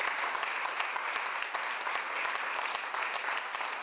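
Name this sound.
applause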